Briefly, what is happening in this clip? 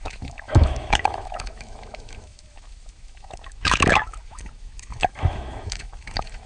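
Underwater water noise picked up by a submerged camera.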